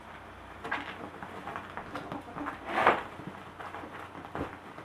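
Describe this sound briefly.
Two ferrets playing and tussling on sofa cushions: scattered short bursts of scuffling and rustling on fabric.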